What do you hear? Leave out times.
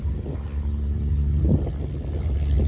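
Small single-engine propeller training plane at full takeoff power.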